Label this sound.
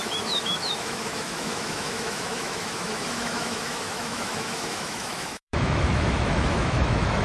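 waterfall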